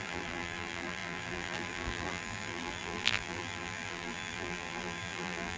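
Balco 3D printer running a print, with a steady mechanical whir from its motors. One brief sharp chirp comes about three seconds in.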